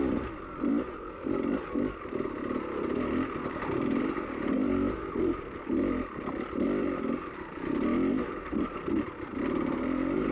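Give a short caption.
Beta enduro motorcycle engine revving under load as the bike climbs over wet rock.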